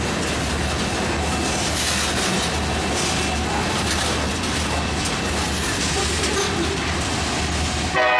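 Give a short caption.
CSX freight train passing.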